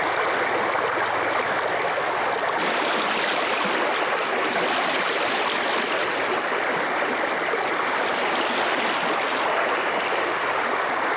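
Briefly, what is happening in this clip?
Steady rush of running water.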